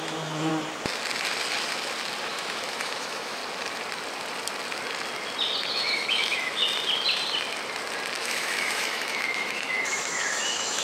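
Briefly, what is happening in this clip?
Forest ambience with insects.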